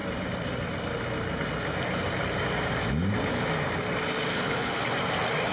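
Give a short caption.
Off-road SUV engine pulling under load as a Nissan Patrol wades through a flooded rut, with water splashing and surging. After a cut, a Lada Niva's engine revs up and down repeatedly while its wheels churn through deep mud.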